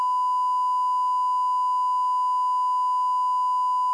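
A steady, pure reference test tone at the head of a TV broadcast recording, with faint ticks about once a second. It cuts off abruptly at the end.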